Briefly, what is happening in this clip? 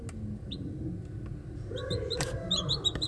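Young domestic chicks peeping.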